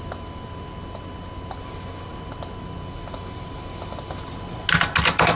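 Computer keyboard being typed on: scattered faint keystrokes, then a quick burst of louder keystrokes near the end.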